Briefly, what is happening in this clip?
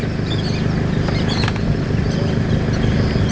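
An engine running steadily at a constant pitch, with birds chirping faintly over it.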